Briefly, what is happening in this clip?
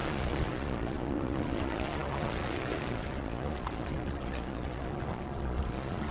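Outdoor ambience of a distant fireworks display in a lull between bursts.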